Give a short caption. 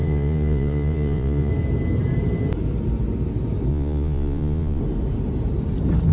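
Loud, steady rumble of a jet airliner's engines and airflow heard inside the passenger cabin.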